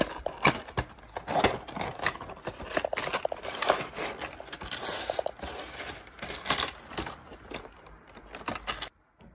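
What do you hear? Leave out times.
Handling noise from unboxing a cardboard model box.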